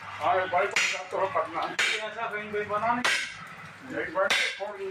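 Five sharp metallic strikes of a steel tyre bar working a truck tyre, roughly a second apart.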